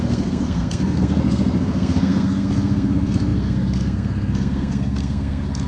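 Motorcycle engine running nearby: a steady low drone with rapid firing pulses, its upper note dropping away about halfway through.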